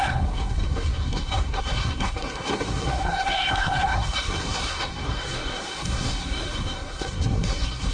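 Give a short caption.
Mountain bike rattling and knocking over a wet stone-flagged track, with wind buffeting the microphone throughout.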